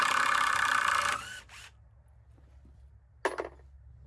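Power drill running at full speed to take screws out of a wooden board. It stops about a second in, with one short burst just after, and a single sharp click follows near the middle.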